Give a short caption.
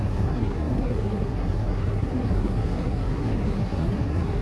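Steady road and engine rumble inside a moving car's cabin, slowly growing louder.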